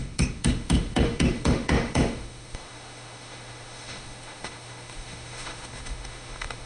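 Hammer blows on a small flat metal bracket clamped in a bench vise, bending it into a bracket: a fast run of about a dozen ringing metal-on-metal strikes, roughly four a second, that stop about two and a half seconds in. Faint handling of the bracket in the vise follows.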